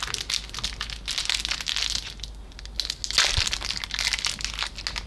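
Plastic wrapping on an NShot nicotine shot crinkling and tearing as it is worked open by hand, in a run of small crackles with one sharper crack about three seconds in.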